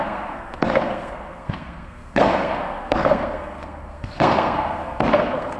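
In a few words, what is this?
padel racket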